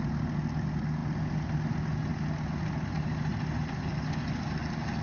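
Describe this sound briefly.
Tractor engine running steadily while it drives a wheat straw cutter (bhusa machine) through stubble.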